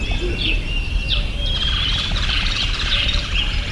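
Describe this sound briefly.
Many birds calling and chirping at once, short chirps and whistles overlapping over a steady background of noise.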